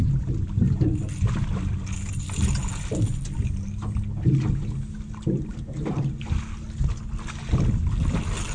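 Wind buffeting the microphone and choppy water against an aluminum boat hull, over a steady low hum, with scattered knocks and rustles as the anglers move about the deck.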